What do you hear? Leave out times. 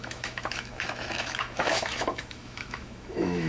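Plastic blister packaging of a diecast model car being pried and cracked open by hand: a run of sharp clicks and crackles.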